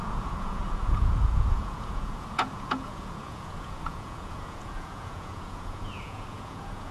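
Two sharp knocks about a third of a second apart as a glass bottle is set down on a small camp table, over a steady outdoor background drone, with a low rumble just before them.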